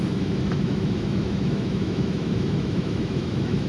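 Jet airliner cabin noise: the turbofan engines and airflow heard from a window seat over the wing, a steady low-pitched drone with no change.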